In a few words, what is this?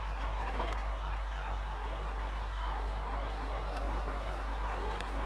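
narrowboat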